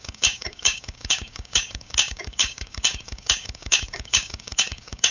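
A clock ticking steadily, a little over two loud ticks a second with fainter ticks in between.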